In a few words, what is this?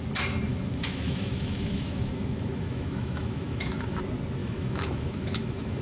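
spoon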